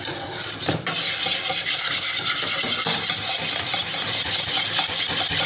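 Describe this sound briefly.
Wire whisk beating thick béchamel sauce in a metal saucepan: a fast, continuous scraping of the wires against the pan.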